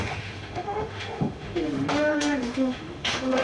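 Scattered clinks and knocks of dishes and mugs on a breakfast table as people help themselves from a shared plate, with short snatches of quiet talk.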